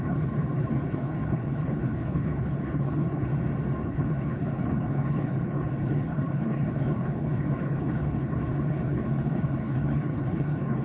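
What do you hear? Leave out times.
Steady cabin drone inside a Boeing 737-800 in cruise: the hum of its CFM56-7B turbofan engines and the rush of air over the fuselage, deep and unchanging, with a few faint steady tones.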